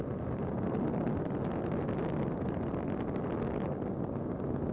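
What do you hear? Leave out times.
Space shuttle Endeavour's twin solid rocket boosters and three main engines burning during ascent.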